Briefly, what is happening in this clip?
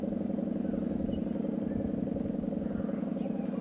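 Federal Signal 500-DH-TT dual-tone outdoor warning siren sounding steadily, its two tones held together as one loud chord at a constant pitch.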